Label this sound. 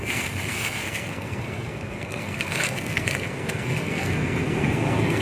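traffic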